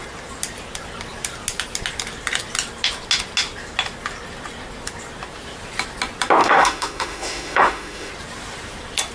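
Glass clinking and tapping: ice cubes and a glass beaker knocking against a cut-glass bowl as a gloved hand moves in the ice bath, with a couple of louder knocks about two-thirds of the way through.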